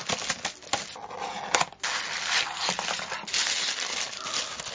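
Clear cellophane wrap crinkling and crackling as it is peeled off a small cardboard mystery toy box, then tissue paper rustling as the figure inside is unwrapped, steadier from about two seconds in.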